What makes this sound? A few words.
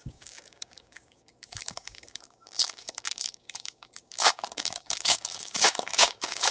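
card pack wrapper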